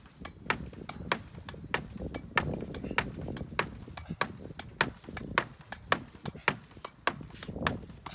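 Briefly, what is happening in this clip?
Tennis ball hit again and again against a tennis backboard in a continuous forehand rally.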